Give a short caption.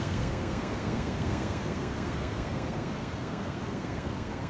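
Rough sea surf breaking on rocks and washing through them in foam.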